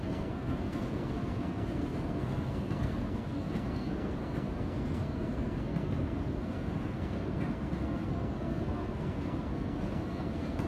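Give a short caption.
An R160 subway car running at steady speed on elevated track, heard from inside the car: a steady rumble of wheels on rail with a faint steady motor whine and a few clicks from rail joints.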